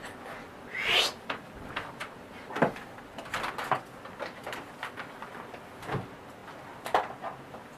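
Handling noise: scattered light knocks and clicks, with a brief rustle about half a second in, as things are moved about off the desk.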